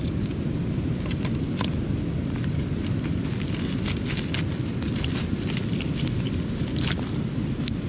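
Coals of a beach wood fire crackling with scattered sharp pops around a whole mud crab cooking in them, over a steady low rumble of wind on the microphone.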